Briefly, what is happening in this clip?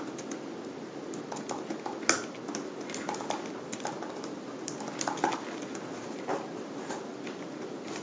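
Typing on a laptop keyboard: irregular soft key clicks.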